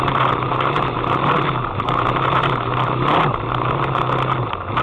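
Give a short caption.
Off-road vehicle engine running steadily while riding a trail.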